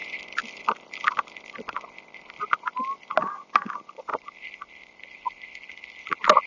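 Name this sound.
hockey stick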